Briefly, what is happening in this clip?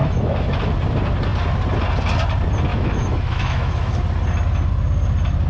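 Gator utility vehicle's engine running steadily under way, with the body and load rattling and knocking.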